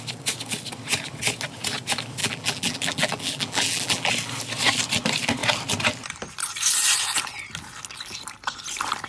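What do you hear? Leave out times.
Hands squishing, pressing and pulling slime, making quick repeated sticky pops, crackles and squelches.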